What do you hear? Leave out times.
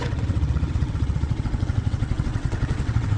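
Royal Enfield motorcycle engine running with an even, rapid beat.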